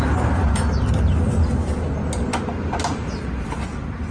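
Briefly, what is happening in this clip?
Scattered light clicks and taps of hands and a small hand tool working on the plastic intake cover panels of a Kawasaki Z H2 motorcycle.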